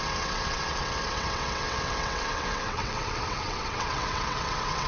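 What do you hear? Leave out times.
Yamaha FZ-07's parallel-twin engine running under way, a steady drone whose pitch drifts slowly up and down.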